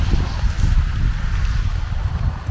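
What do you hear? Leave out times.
Wind buffeting the microphone.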